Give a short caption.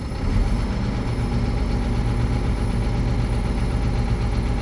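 Scania 114C's 11-litre straight-six diesel engine running steadily with the truck standing.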